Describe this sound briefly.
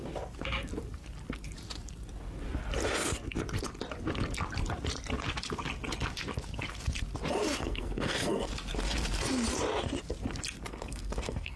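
Close-miked eating of a whole cooked crab: wet chewing and biting of crab meat, mixed with many sharp cracks and crackles as the shell is broken apart by hand.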